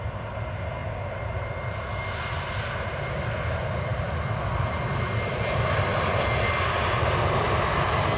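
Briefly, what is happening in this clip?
Lockheed C-130H-30 Hercules on approach to land, its four Allison T56 turboprop engines running and growing steadily louder as it nears.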